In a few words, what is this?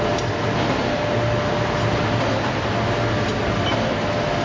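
forging hammer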